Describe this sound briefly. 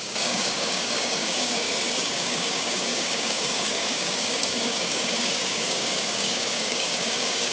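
Shallow stream running over stones, a steady rush of water.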